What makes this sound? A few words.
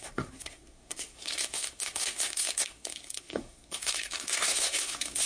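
plastic wrapper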